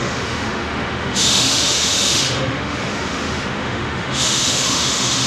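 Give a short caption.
A lifter breathing hard through a heavy barbell bench-press set.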